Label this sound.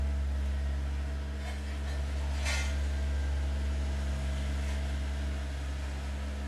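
electrical hum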